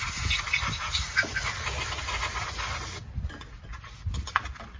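Steady hiss of a spray that stops abruptly about three seconds in, followed by a few light clicks and taps of handling.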